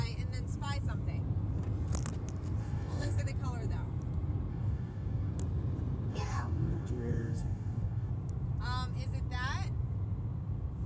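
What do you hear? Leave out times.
Steady low road and engine rumble inside a car cabin at highway speed.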